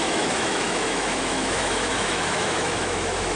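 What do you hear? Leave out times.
Great Western Railway Class 158 diesel multiple unit running into the platform and past close by: a steady drone from its underfloor diesel engines mixed with wheel and rail noise.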